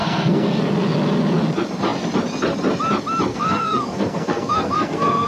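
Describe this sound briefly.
Steam locomotive running, its rumbling exhaust steady.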